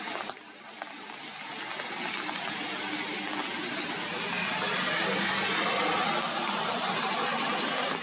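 Steady rain falling on forest leaves and branches, an even hiss that swells over the first few seconds, with a few sharp drip taps.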